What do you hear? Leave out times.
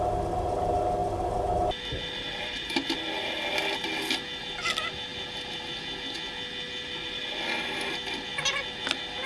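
Bench drill press running while drilling holes in a metal handle clamped in a drill-press vise.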